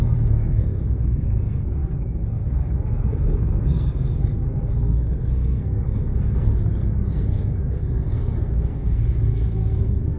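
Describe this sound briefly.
Car interior noise while driving slowly: a steady low engine and tyre rumble on an unpaved road.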